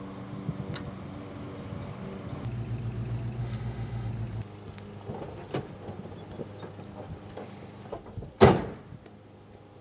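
A late-1970s Chevrolet Malibu's engine running as the car pulls up, settling to a steady idle and then switched off about four seconds in. A few light clicks follow, then a car door slams shut once, loudly, a little over eight seconds in.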